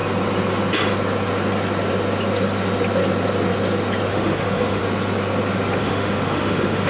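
Aquarium sponge filters bubbling steadily, over a constant low hum, with one sharp click about half a second in.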